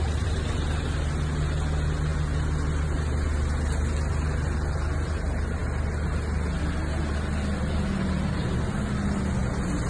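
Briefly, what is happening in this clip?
A loud, steady low rumble of background noise with no distinct events.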